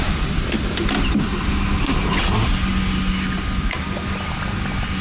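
Clicks and creaks of fishing tackle being handled in a kayak, a rod and reel, with a single crisp click about four seconds in as the rod swings out for a cast. A steady low hum runs beneath.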